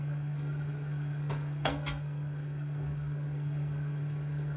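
Utensils clinking against a metal cooking pot: three sharp knocks about a second and a half to two seconds in, then a few faint taps, over a steady low hum.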